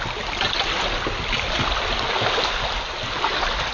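Shallow lake water lapping softly around a person kneeling in it, with faint small drips and splashes.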